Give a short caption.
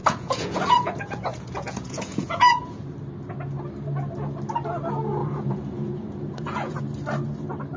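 A flock of hens and roosters clucking on and off.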